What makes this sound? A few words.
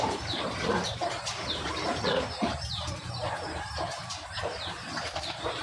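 pig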